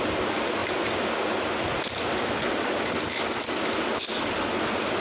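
Steady background noise with a few faint clicks, as multimeter probes touch the battery contacts of an opened AirPods charging case.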